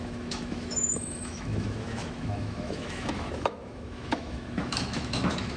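Footsteps and handling noise: scattered light knocks and clicks over a steady low room hum, as someone walks over to a planter row unit and takes hold of its seed meter.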